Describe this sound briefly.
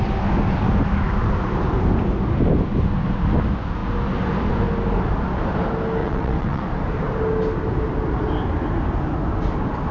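A car running and moving forward: a steady low engine and road rumble.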